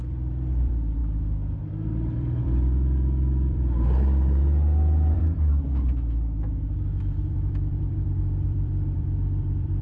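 Jeep CJ5's engine running as it crawls down a rocky creek bed. The engine note rises and then drops back about six seconds in, with a few knocks and rattles from the Jeep.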